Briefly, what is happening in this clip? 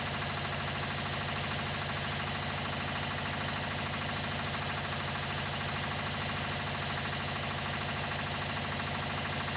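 Lombardini LDA 97 air-cooled single-cylinder diesel of a Pasquali 945 tractor idling steadily after a cold start, with a knocking diesel beat.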